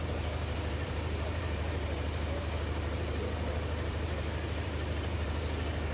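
An engine running steadily at idle, a low, even throb that does not change.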